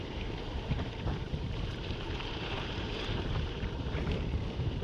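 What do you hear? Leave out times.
Wind buffeting the microphone while a mountain bike rides fast over rough trail, with the bike rattling and clicking over the bumps.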